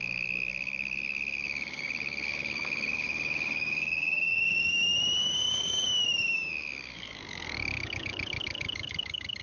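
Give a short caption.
Homemade turbo-sound exhaust whistle.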